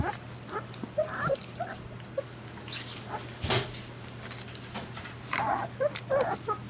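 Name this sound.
puppy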